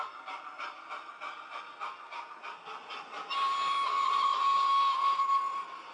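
Model steam locomotive's DCC sound decoder playing an even exhaust chuff, about four or five beats a second. About halfway through, a steady whistle blast with hiss comes in, the loudest sound, lasting a little over two seconds.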